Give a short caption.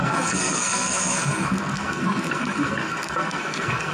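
Scuba breathing heard underwater through a camera housing.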